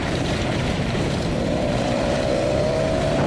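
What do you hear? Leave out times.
Motor vehicle engine running under way, its pitch rising and falling with the revs.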